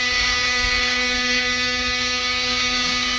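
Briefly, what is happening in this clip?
Radio-controlled model helicopter flying, its motor and rotor giving a steady whine that holds one pitch.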